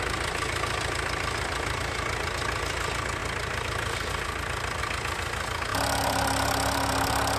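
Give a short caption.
Vintage tractor engines, a Fordson Major and a grey Ferguson, running steadily as they pull mounted ploughs. The clips are joined end to end, so the engine note changes abruptly several times.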